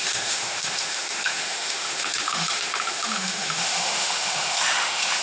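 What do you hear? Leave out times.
Chopsticks clinking rapidly against a glass mug while an egg is beaten, a quick irregular run of sharp ticks.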